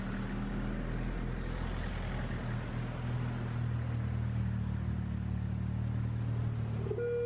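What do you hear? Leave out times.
A motor vehicle's engine running with a steady low hum, over an even rushing noise.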